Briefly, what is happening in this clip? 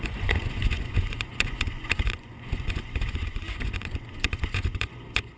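Downhill mountain bike ridden fast over a rough, rocky dirt trail, recorded on an on-bike action camera. Wind buffets the microphone in a constant low rumble, over the rattle and clatter of the bike with many sharp knocks from stones and the frame.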